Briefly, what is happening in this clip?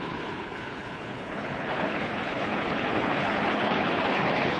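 A car driving by on a street.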